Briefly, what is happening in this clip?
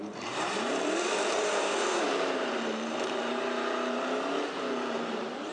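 Drag car doing a burnout.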